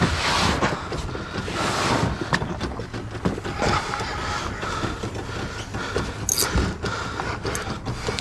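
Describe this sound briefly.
Wind buffeting the microphone over water lapping and sloshing against a small open fishing boat, with a busy crackle of small splashes.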